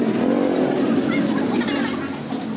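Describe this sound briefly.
A small motor vehicle's engine running faintly as it travels along a road, its pitch wavering up and down, heard from on board.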